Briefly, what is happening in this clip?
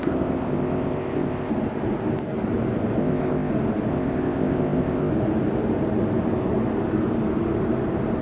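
A motor running with a steady, loud drone that does not change.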